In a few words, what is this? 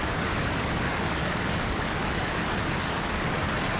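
rain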